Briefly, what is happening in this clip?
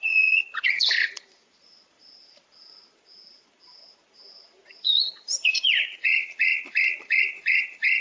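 Birds calling.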